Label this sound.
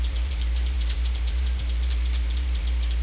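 computer keyboard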